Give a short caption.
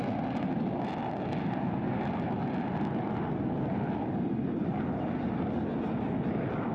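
F-104 Starfighter's General Electric J79 turbojet in afterburner as the jet climbs steeply away: loud, steady jet noise.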